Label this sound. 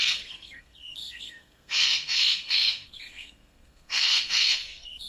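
treepie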